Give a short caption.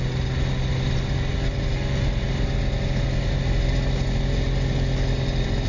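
Cessna 206's six-cylinder piston engine and propeller at full takeoff power, heard from inside the cockpit.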